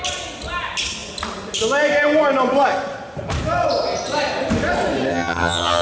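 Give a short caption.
A basketball game in a gym: the ball bouncing on the court amid many short knocks, with players and spectators shouting and talking throughout, echoing in a large hall.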